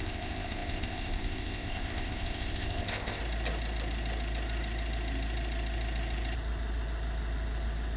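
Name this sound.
engine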